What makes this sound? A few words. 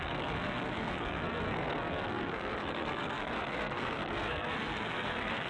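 model airplane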